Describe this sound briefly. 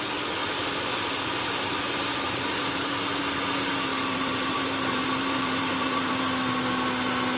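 A few light clicks at the controls.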